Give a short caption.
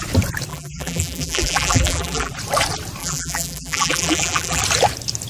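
Canoe paddle strokes in calm river water.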